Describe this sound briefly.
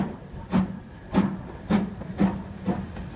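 BR Standard Class 4MT 2-6-4T tank steam locomotive starting a train, its exhaust chuffing over a steady hiss.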